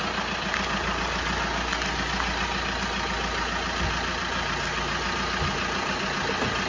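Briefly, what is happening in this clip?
VW Transporter T5 van's engine running steadily at low revs as the van reverses slowly.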